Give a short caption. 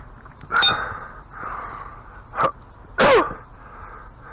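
Sharp knocks and clatters of wood and tools from hand work on a wooden step.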